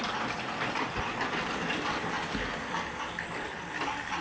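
Battery-powered plastic toy train running along plastic track: a steady small-motor whir with a few light clicks.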